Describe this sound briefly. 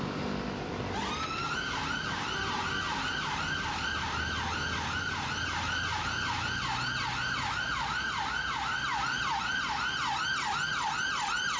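Steady road-traffic rumble.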